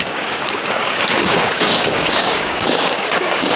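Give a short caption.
Waders splashing and crunching through slushy ice in shallow river water, with many sharp, irregular clicks over a steady rush of water.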